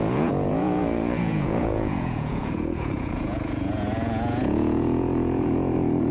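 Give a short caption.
Dirt bike engine being ridden hard, revving up and dropping back over and over as it accelerates, shifts and brakes.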